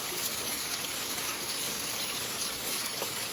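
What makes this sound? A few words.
hail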